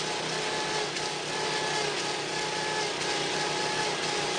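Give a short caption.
Small engine running steadily on a trailer-mounted log turner and peeler, its cutter rasping bark off a turning log. A whining engine note wavers slightly in pitch under a continuous scraping, chip-throwing noise.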